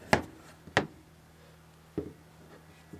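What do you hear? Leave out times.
Chef's knife cutting baby potatoes in half on a plastic cutting board.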